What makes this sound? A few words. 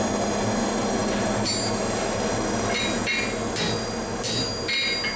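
hammer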